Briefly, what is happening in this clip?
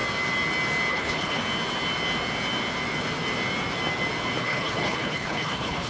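Kintetsu 22600-series and 22000-series limited-express electric train standing at the platform: a steady hum from its onboard equipment with a thin, steady high whine over it.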